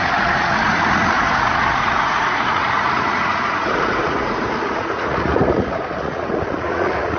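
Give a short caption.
Iseki 6000 tractor's diesel engine running under load as its front-end loader digs into a dirt pile. The engine note shifts up and down as it works, with a few sharp knocks.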